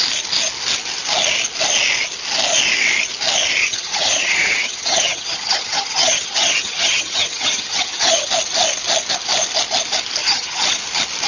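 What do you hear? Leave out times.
Handheld angle grinder with an abrasive disc grinding into wood: a continuous rough, crackling scrape over the motor's whine, whose pitch repeatedly slides down and recovers as the disc is pressed in and eased off.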